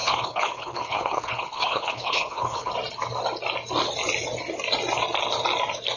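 Chicken stew simmering in a pot, the gravy bubbling with many faint small pops and ticks over a low steady hum.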